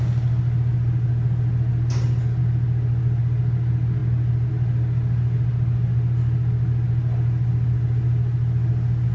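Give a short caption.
Elevator car descending at speed: a steady low hum and rumble inside the cab.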